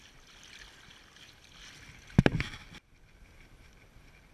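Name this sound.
water lapping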